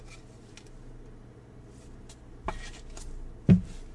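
Trading cards being handled and set down on a table: mostly quiet, with two short knocks near the end, the second one louder.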